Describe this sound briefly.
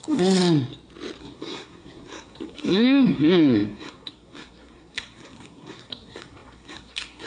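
Close-miked chewing and crunching of a fried lumpia (Filipino egg roll) wrapped in lettuce, as a run of small crisp clicks.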